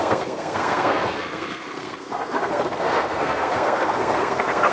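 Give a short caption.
Small motorcycle running along a rough dirt track, its engine noise mixed with wind rushing over the microphone.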